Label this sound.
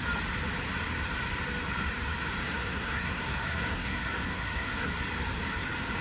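freight train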